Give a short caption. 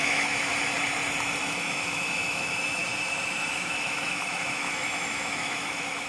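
Electric mixer whirring steadily as it whips dalgona coffee into a thick, pale foam.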